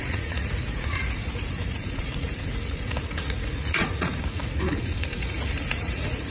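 Whole mackerel scad sizzling steadily on a charcoal grill, with a few sharp pops, the loudest about three and a half seconds in.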